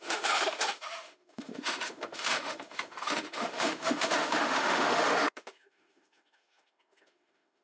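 Clattering and knocking of a heavy wooden coffee table being moved: a short burst, then a longer busy stretch of rattles and bumps that cuts off suddenly.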